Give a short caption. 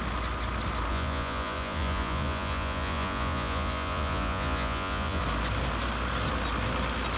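Belarus 1221 tractor's six-cylinder diesel engine running steadily while it pulls a Kyrgyzstan small square baler, with the baler's plunger and feed mechanism clattering and knocking as it packs hay.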